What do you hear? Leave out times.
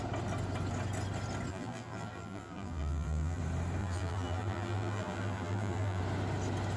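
Komatsu D85EX crawler bulldozer's diesel engine running steadily as the dozer pushes earth.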